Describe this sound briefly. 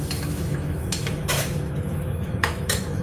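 A metal utensil stirring food in a cooking pan, with a few sharp clinks of metal against the pan, over a steady low hum.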